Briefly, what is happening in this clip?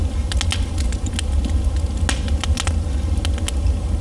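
Wood campfire crackling.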